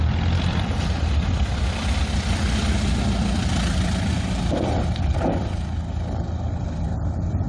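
Engine and propeller of a Piper PA-12 light aircraft, running steadily at power.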